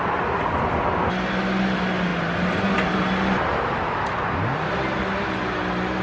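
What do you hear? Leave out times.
Sharp metal-on-metal hammer taps on a steel punch, driving a pin out of a small rusty steel trap clamped in a vise. There is a single tap.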